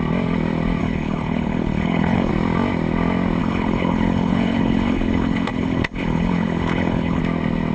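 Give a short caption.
Dirt bike engine running under throttle, its revs rising and falling on a trail ride, with chassis clatter.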